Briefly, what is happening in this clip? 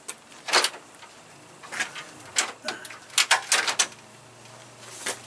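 Plastic front grille of a 2003 Toyota Tacoma being pushed and worked into place: irregular sharp plastic clicks and knocks as its clips are lined up.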